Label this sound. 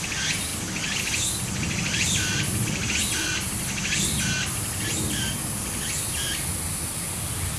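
cicada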